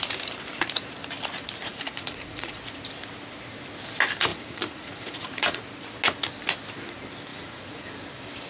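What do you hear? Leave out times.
Panini Prizm trading cards handled in a stack, giving sharp clicks and snaps as the cards are flicked and slid against each other.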